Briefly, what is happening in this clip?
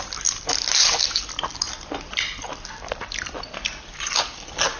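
A person chewing and biting a mouthful of boiled intestines.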